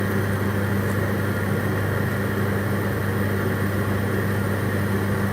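A large pot of water at a rolling boil, a steady bubbling hiss over a constant low hum, with a brief click of a slotted spoon against the pot at the start.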